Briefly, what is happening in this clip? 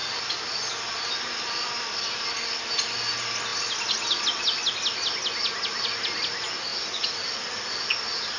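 A steady, high chorus of crickets chirping in an even pulse.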